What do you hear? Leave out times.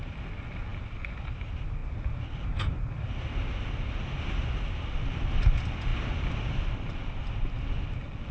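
Wind buffeting the microphone over the steady rumble and rattle of a mountain bike running down a rough downhill trail.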